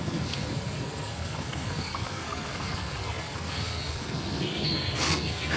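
Outdoor field ambience: small birds chirping over a steady low rumble, with a brief sharper noise about four and a half seconds in.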